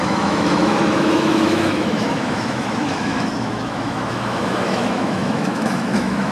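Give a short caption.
Old articulated tram running past close by on its rails, a steady rumble of wheels and running gear.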